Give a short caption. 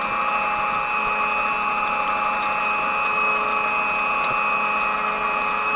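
Vintage Sunbeam Mixmaster stand mixer running steadily at high speed, its beaters whipping egg whites into meringue while sugar is slowly added.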